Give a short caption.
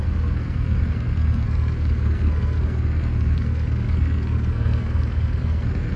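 Vintage tractor engine idling steadily.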